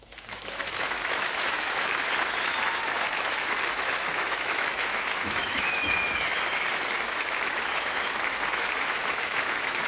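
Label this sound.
applause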